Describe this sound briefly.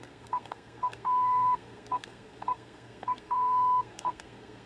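Uniden Loud & Clear DECT 6.0 cordless handset giving key beeps as its buttons are pressed through the menus: many short single-pitch beeps at an uneven pace, with several longer beeps scattered among them.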